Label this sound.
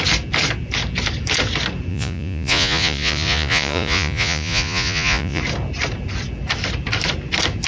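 paintbrush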